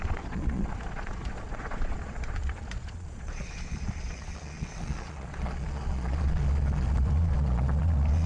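Mountain bike ride on a dirt singletrack: wind rumbling on the camera microphone, along with tyres rolling over dirt and the bike rattling over bumps. The wind rumble grows louder in the second half as speed picks up.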